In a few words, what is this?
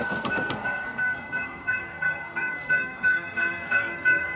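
crossing bell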